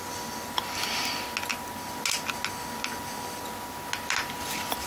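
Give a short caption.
Small irregular metal clicks and scrapes of a T5 Torx screwdriver seating in and turning out the tiny screws of a Nokia X7's frame, with a few sharper clicks.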